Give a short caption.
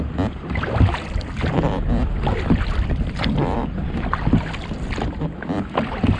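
Oars rowing an inflatable dinghy: irregular splashes of the blades and knocks of the oars in their locks over a steady hiss of water and light wind.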